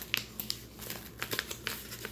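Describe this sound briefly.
Plastic packaging crinkling and rustling as it is handled and torn open by hand, in many short irregular crackles.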